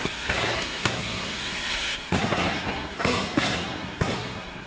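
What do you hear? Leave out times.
A burning stock of firecrackers going off.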